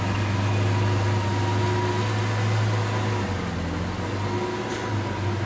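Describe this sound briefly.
Lamborghini Veneno Roadster's 6.5-litre V12 idling as the car creeps forward at walking pace: a steady low drone that dips and swells slightly a couple of times.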